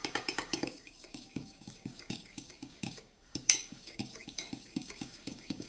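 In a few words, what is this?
spoon stirring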